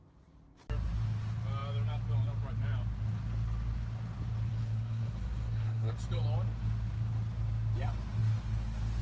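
The outboard engines of a 30-foot Cobia center-console boat running as a steady low hum. The hum starts abruptly about half a second in and drops away near the end, with faint voices over it.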